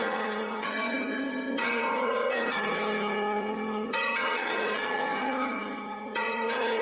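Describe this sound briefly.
A five-bell peal of swinging church bells in A-flat, cast by Giorgio Pruneri in 1907, heard close up from inside the bell chamber.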